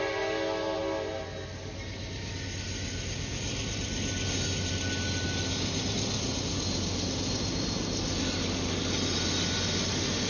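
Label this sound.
freight train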